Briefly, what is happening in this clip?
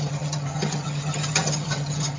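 Wire balloon whisk clicking and scraping against a stainless steel saucepan while butter and flour are whisked into a roux.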